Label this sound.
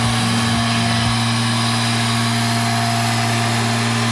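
road roller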